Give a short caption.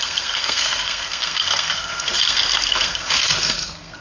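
Radio-controlled model tractor driving along, its small electric drive motor whining through plastic gears, while the towed plastic disc harrow rattles and clicks over a woven rug.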